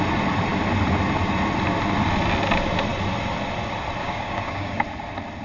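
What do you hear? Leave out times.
Air rushing over the canopy of an ASK-21 two-seat glider in aerobatic flight.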